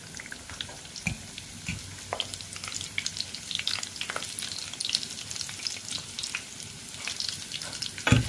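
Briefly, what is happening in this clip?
Breaded corn dogs shallow-frying in hot oil in a pan, sizzling with a steady crackle of small pops. A few knocks and scrapes of a fork against the pan come through.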